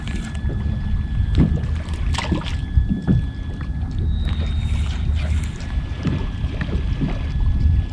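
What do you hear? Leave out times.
Water lapping and sloshing against a kayak hull, over a steady low wind rumble on the microphone, with occasional small knocks.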